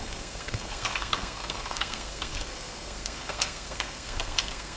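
Typing on a computer keyboard: faint, irregularly spaced keystroke clicks.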